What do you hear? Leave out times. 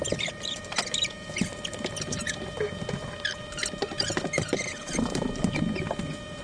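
Glass bottle of water heating in a frying pan over a gas flame, not yet boiling: irregular small ticks, crackles and faint chirps.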